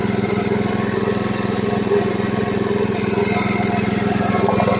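A Honda single-cylinder pressure-washer engine running steadily with no load, its pump removed from the output shaft.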